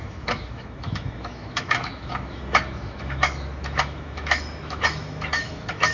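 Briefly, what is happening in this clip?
Nissan X-Trail rear handbrake shoe adjuster clicking over and over as it is turned with a screwdriver through the access hole in the brake disc, setting the handbrake shoes.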